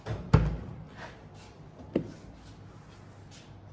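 Dodge Ram 1500's front door being unlatched and opened: a small click, then a loud clunk with a deep thud about half a second in, and a sharper click around two seconds in.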